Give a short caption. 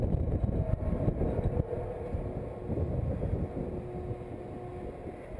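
Wind rushing over the onboard microphone of a slingshot ride capsule as it flies and tumbles. The rush is loud and steady.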